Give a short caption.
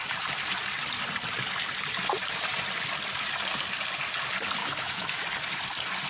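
Steady trickle of running water at a koi pond.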